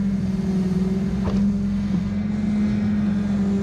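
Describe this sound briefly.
Valmet 840 forwarder's diesel engine running steadily while the crane works, with the hydraulics whining in short rising and falling tones as the boom and grapple move. Several sharp knocks as logs land in the load bunk.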